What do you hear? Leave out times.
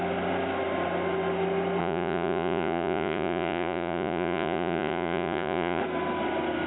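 John Deere 322 garden tractor's three-cylinder gas engine running steadily.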